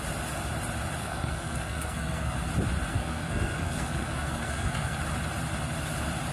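Combine harvester with a sunflower header running steadily while harvesting sunflowers: a continuous engine drone mixed with threshing noise.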